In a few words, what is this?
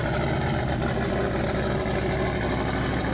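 car engine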